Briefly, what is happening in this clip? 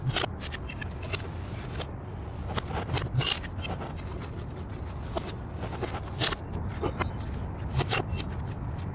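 Four-way cross lug wrench spun to run lug nuts onto a steel wheel's studs: scattered metallic clicks and taps.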